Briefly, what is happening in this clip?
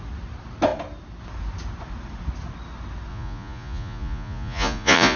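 Skateboard clacking on concrete during trick attempts: a series of sharp pops and board slaps, spaced irregularly.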